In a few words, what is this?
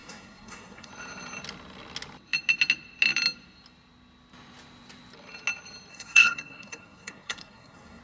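air hiss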